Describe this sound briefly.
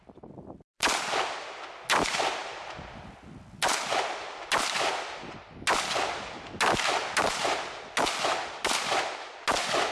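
AR-15 rifle firing a string of about sixteen single semi-automatic shots, each a sharp crack with a short fading tail.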